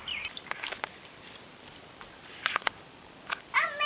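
A few scattered sharp clicks and knocks, with a short high-pitched voice-like sound starting just before the end.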